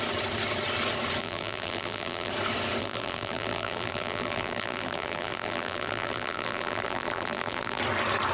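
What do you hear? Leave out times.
Wok on the stove.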